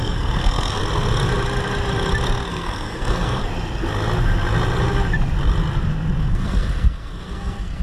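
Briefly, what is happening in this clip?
Diesel farm tractor engines running under load as the tractors work and struggle in wet, sticky mud.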